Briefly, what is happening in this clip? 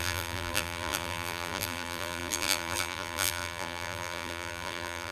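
Prawns and broccoli sizzling in a frying pan, with a metal ladle clinking several times against a ceramic bowl.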